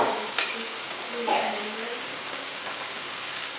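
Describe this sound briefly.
Meat sizzling on an electric grill plate around a pot of simmering soup, a steady hiss.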